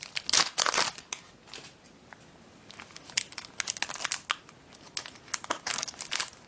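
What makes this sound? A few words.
card pack wrapper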